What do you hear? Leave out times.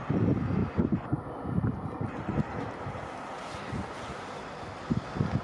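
Diesel locomotive hauling a short train through a station.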